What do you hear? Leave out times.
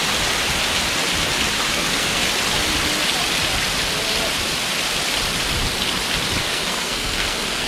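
Waterfall: a thin cascade of water falling down and splashing onto rock, making a steady hiss.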